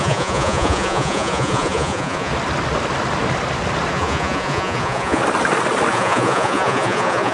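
A small mountain brook trickling and splashing over mossy rocks in a steady rush of water, a little louder over the last few seconds.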